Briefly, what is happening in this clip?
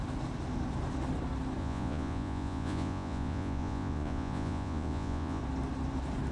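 Train running, heard from inside the carriage: a steady low drone with the rumble of wheels on track.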